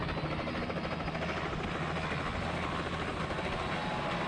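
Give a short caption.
Small two-bladed light helicopter lifting off and hovering low, its rotor beating rapidly and evenly over a steady engine hum.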